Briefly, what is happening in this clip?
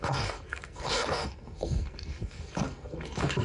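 Two pugs eating a peeled banana from a hand: irregular biting, chewing and lip-smacking, with the odd lick.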